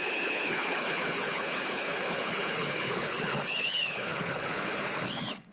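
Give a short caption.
Cordless Milwaukee M18 Fuel drill spinning an Eskimo 8-inch pistol bit ice auger as it bores through lake ice: a high motor whine over the grinding of the blades in the ice.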